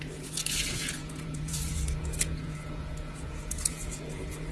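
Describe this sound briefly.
Packaging being unwrapped by hand: a paperboard box and a soft grey protective wrap rustle and crinkle in repeated short bursts, with small taps and clicks of handling. A steady low hum runs underneath.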